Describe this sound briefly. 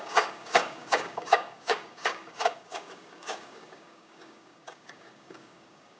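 A hand tool worked back and forth in rasping strokes on a workpiece.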